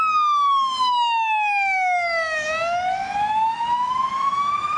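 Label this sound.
ambulance siren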